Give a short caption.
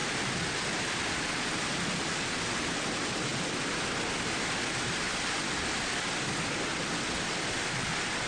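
Torrential rain and severe thunderstorm wind, heard from inside a vehicle as a loud, steady rush of noise that hardly changes.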